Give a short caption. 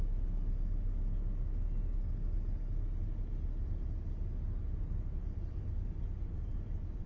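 Steady low rumble of a sleeper coach under way, its engine and road noise heard from inside the passenger cabin.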